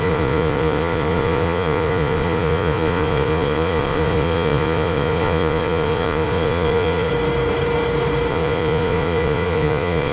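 Woodworking shop machinery running steadily: a loud, constant drone with a strong steady whine and no change in load.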